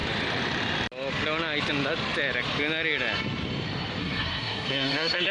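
Someone talking over steady street traffic noise, with a brief abrupt cut in the sound about half a second in.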